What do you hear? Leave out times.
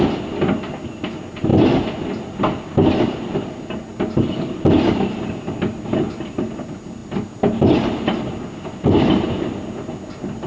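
Fireworks going off across a city: a continuous din of distant bangs and crackling.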